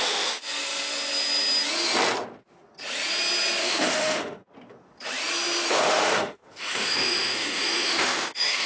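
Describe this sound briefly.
Corded jigsaw cutting through a plywood board in a string of long runs, with brief pauses between them.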